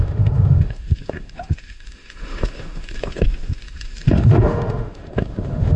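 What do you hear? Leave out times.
Underwater camera audio: water gurgling and sloshing around the camera housing, with irregular knocks and swells as the diver moves.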